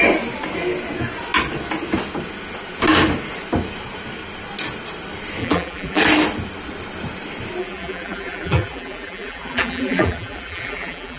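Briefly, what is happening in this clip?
Metal cookware and utensils clattering on a gas stove: about a dozen short, separate clinks and knocks at irregular intervals.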